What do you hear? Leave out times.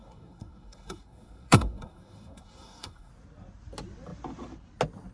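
Plastic trim clips of a 2022 Cadillac Escalade's overhead dome-light console clicking and snapping as the panel is pried loose with a flathead screwdriver. About seven sharp clicks come at uneven intervals.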